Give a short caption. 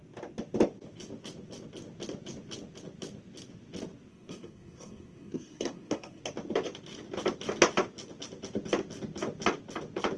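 Screws being driven by hand to fasten a deck eye to the side of a plastic kayak hull.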